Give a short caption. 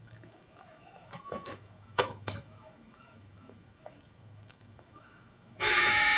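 Scattered small clicks and knocks.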